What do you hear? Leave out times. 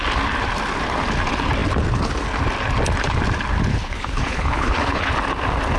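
Wind rushing and buffeting over the camera microphone of a mountain biker riding a flow trail, a steady low rumble with an even hiss above it.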